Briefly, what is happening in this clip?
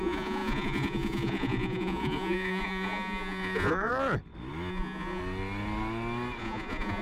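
Simson moped's single-cylinder two-stroke engine running under way.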